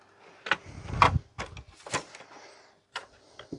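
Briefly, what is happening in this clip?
Irregular clicks and knocks of hard plastic parts being handled: the detached front panel and chassis of a vintage Philips CD480 CD player being moved and set down.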